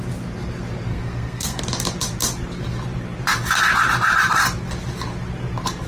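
Toy packaging being handled: a few light clicks, then about a second of scratchy rubbing and scraping.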